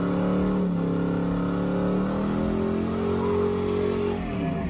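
Chevrolet Silverado pickup's engine held at high revs while the rear tyres spin in a burnout. The revs drop away near the end.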